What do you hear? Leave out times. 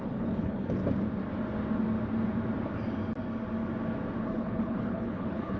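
Steady road and engine noise heard inside a moving car's cabin, with a low, even hum underneath.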